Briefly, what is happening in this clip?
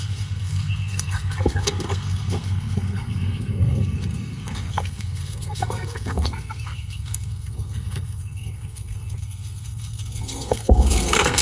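Domestic hens clucking softly at intervals.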